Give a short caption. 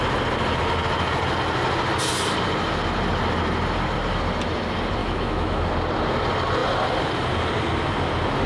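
Peterbilt 362 cabover truck's diesel engine running steadily with road noise.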